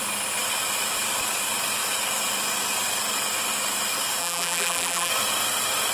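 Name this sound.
sander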